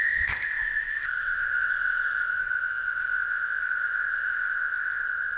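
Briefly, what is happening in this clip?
A chorus of toads trilling.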